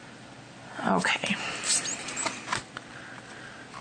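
A few small, sharp clicks and taps: a round magnet set down onto the stamp positioning tool's metal base to hold the paper, with fingers handling the tool.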